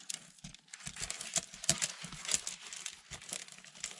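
A cat pushing into a cardboard box cave: irregular scratching, rustling and tapping of paws and body against the cardboard.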